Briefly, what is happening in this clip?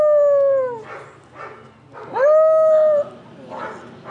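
Small white long-haired dog howling.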